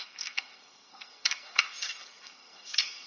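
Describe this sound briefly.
Hand tools and steel engine parts clicking and clinking during assembly work on the cylinder heads of a Scania V8 16-litre diesel, in irregular sharp taps.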